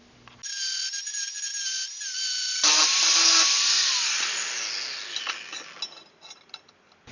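Handheld angle grinder working steel angle iron, with a steady high whine for about two seconds. It is followed by a stretch where its whine falls in pitch and fades as the grinder spins down, with a few light clicks near the end.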